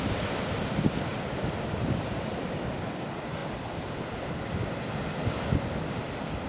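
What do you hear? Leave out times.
Sea surf breaking and washing in steadily over a black volcanic rock shore, with wind gusting on the microphone in short low rumbles throughout.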